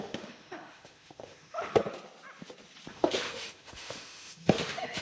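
Soft tennis rackets striking a rubber ball back and forth in a rally, sharp pops about every one and a half seconds, with short shouts from the players between the hits.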